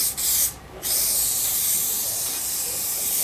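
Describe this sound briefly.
Aerosol can of spray adhesive spraying: first a string of short bursts.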